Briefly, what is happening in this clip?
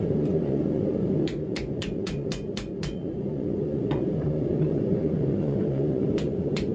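Hand hammer striking red-hot mild steel on an anvil in bursts of quick blows, with a short ring after a few strikes, as the strip is bent around to form a wrapped tomahawk eye. A steady low noise runs underneath.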